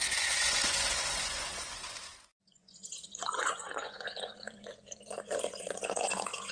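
Water pouring and trickling: a loud rushing hiss that fades out about two and a half seconds in, then a stretch of irregular splashing and dripping over a faint steady hum.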